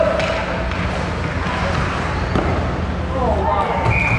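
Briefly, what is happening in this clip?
Ice hockey game in play: knocks of sticks and puck.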